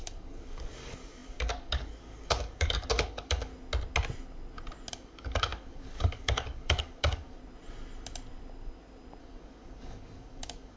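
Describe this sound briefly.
Computer keyboard typing.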